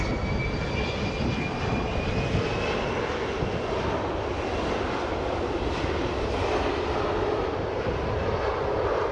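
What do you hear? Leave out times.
Gulfstream G450's two Rolls-Royce Tay 611-8C turbofans at takeoff power on the takeoff roll.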